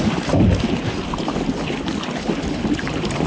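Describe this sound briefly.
Wind on the microphone and water lapping against a small fishing boat.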